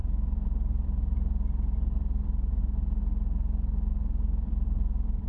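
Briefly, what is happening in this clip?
Off-road 4x4's engine idling steadily, heard from inside the cab.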